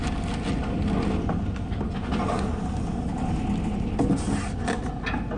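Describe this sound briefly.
Ship's engine droning steadily under the rush of wind and heavy sea, heard from inside behind a rain-spattered window, with a few short hisses.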